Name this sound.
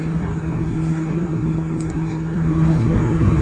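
electric train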